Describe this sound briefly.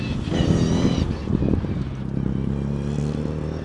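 Classic Mini's A-series four-cylinder engine revving and easing off as the car is driven hard around cones.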